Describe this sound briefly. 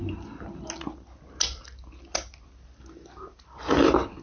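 People eating fufu with seafood okra soup: wet chewing and mouth sounds.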